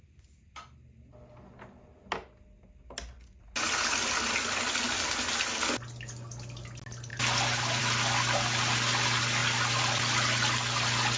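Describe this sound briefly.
Shower running in a tiled bathroom.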